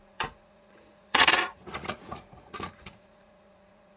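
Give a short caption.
Knife and spatula clicking, tapping and scraping against a metal loaf pan as a piece of turkey meatloaf is cut and lifted out.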